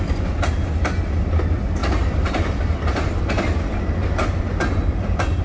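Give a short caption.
Norfolk Southern freight train's covered hoppers and boxcars rolling past: a steady heavy rumble with rapid, irregular clicking of wheels over rail joints.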